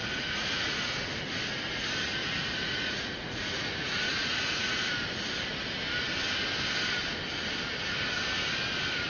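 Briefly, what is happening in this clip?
LEGO Mindstorms NXT servo motors and their plastic gear trains whining as the robot drives and steers, the pitch wavering up and down as the proportional wall-following control keeps changing the wheel speeds.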